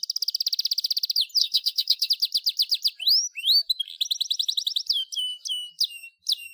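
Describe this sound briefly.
Domestic canary singing loudly: fast trills and rolls of rapidly repeated high notes, in phrases broken by short gaps.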